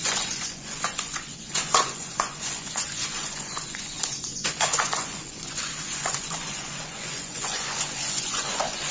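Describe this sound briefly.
Handfuls of dry red dirt crumbled by hand into a bowl of muddy water.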